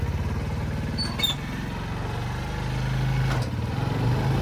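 A small engine running steadily with an even firing beat, slightly louder near the end. A brief high chirp comes about one and a half seconds in.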